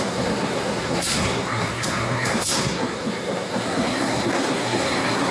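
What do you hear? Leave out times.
ENOS automatic bottle labeling machine running: a steady mechanical whir from its drive and conveyor.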